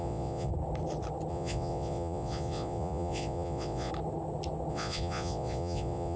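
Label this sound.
plastic tapping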